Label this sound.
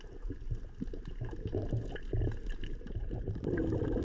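water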